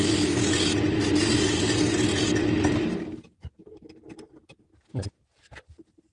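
Wood lathe spinning a mahogany spindle while a turning chisel cuts it: a steady hum under the hiss of the cut, which stops about three seconds in. After that, only a few faint taps and clicks.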